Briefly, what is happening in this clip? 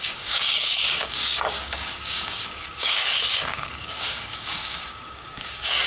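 Sheets of paper rustling and sliding as they are handled and laid down, in several short bursts.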